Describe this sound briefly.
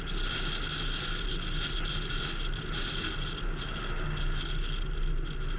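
Car driving along a road, heard from inside: a steady drone of engine and tyre noise.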